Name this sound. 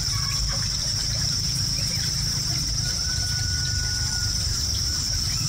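rooster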